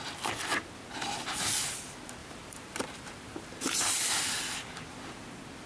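Pages of a paperback book being turned and smoothed by hand: a few short paper rustles and light taps, the loudest about three and a half seconds in.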